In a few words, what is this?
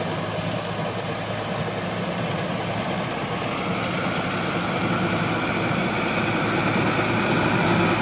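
tractor engine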